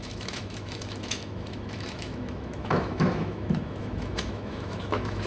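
Cardboard product boxes being opened and unpacked by hand: scattered crackles and small knocks of packaging, with louder knocks about two and a half seconds in and again near the end, over a steady low hum.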